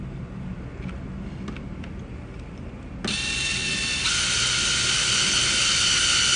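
DeWalt cordless drill/driver running as it drives screws into the back of a steering wheel: the motor starts about three seconds in with a steady whine and steps up in speed a second later. Before it starts there are only faint handling clicks.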